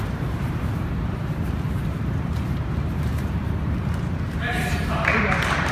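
Steady low rumble of room noise on turf, with faint voices just before the end and a short hiss-like scuff near the end.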